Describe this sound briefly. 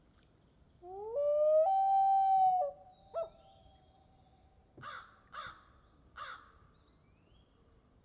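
Common loon wailing.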